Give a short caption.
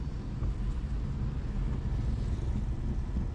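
Steady low rumble of a car's engine and tyres on a wet road, heard from inside the car.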